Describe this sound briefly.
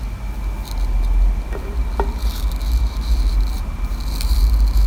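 Light handling and brushing sounds as a paintbrush dabs Mod Podge onto a painted mason jar lid, with a few small clicks and a dull low rumble of handling.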